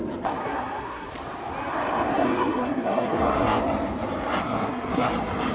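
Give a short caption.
Military jet aircraft flying past overhead.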